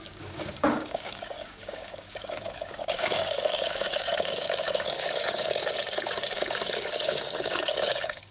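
A knock about half a second in, then water pouring steadily for about five seconds before it stops near the end.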